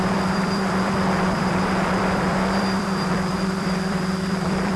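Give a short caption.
An FPV drone's electric motors and propellers whining steadily, heard close from its onboard camera, under a rush of air over the microphone.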